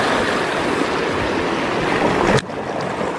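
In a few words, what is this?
waves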